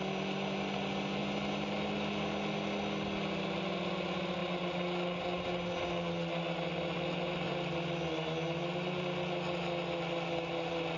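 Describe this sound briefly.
F450 quadcopter's four motors and propellers running in flight, heard from the camera mounted on the frame: a loud, steady drone made of several tones that drift slightly up and down in pitch as the motors adjust their speed.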